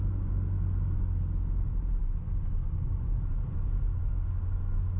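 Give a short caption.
Renault Trafic van heard from inside the cab while driving: a steady low rumble of engine and road noise.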